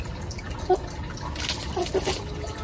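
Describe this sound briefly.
Hens foraging in dry leaf litter.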